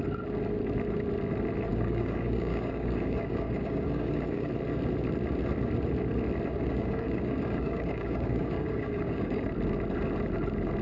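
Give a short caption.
Twin small engines of a Lazair III ultralight running steadily at low power while it taxis, heard close up on the airframe.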